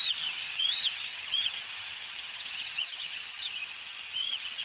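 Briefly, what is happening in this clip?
Bald eaglet chicks peeping while being fed: quick runs of short, high, rising chirps, over a steady high hiss.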